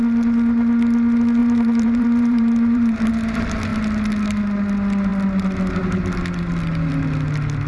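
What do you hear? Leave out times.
Kawasaki Ninja motorcycle engine running at speed in the rain.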